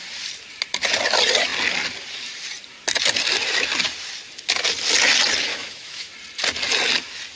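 A hoe scraping through wet quick-setting concrete mix in a plastic mixing tub, in about six strokes of under a second each, with a sharp click about half a second in. The mix is at a good consistency for pouring.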